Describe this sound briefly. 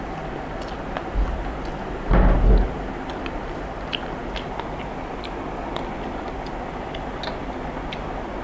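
Two people eating rice and curry with their hands from metal plates: small scattered clicks and smacks of chewing and fingers working the food.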